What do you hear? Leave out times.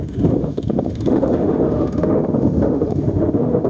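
Indistinct voices mixed with a steady low rumbling noise.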